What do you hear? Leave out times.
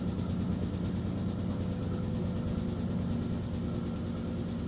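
Maytag washing machine running steadily.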